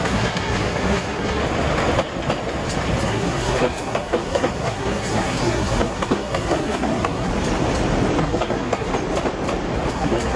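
Electric multiple unit passing close by over pointwork, its wheels clicking irregularly over rail joints and crossings above a steady running rumble.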